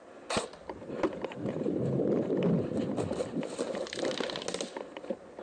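Footsteps and gear rustling as a player moves quickly over dry pine-needle forest floor, set between a few sharp clicks: single ones about half a second and a second in, and a quick cluster of three or four near the end.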